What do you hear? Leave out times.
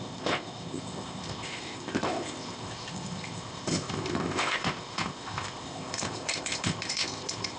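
A whisk stirring thickening fruit sauce in a stainless steel pot.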